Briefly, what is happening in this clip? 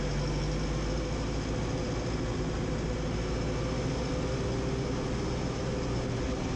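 New Holland T4.75 tractor's four-cylinder diesel engine running under way, heard from inside the cab.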